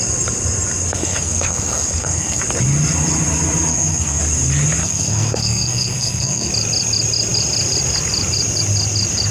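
Night insects calling: a steady high-pitched trill, joined about halfway through by a second insect chirping in quick, even pulses, about four a second. Two sharp clicks stand out, one early and one just before the pulsing starts.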